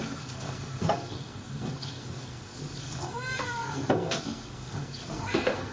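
A Siamese cat meowing: one drawn-out meow that rises and falls in pitch about three seconds in, and a shorter one near the end. A few sharp knocks fall in between, the loudest right at the start.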